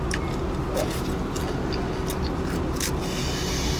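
Ice cream cones being bitten and chewed: a few sharp crisp snaps, the loudest about three seconds in, followed by about a second of crunchy chewing, over a low steady hum.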